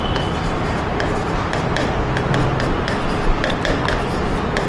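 Handwriting on an interactive whiteboard screen: a pen tip tapping and scraping in irregular short clicks as letters are written, over a steady background hiss.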